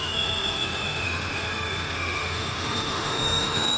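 Aircraft turbine engine whine over a steady rush. A high tone slowly falls, and another climbs near the end.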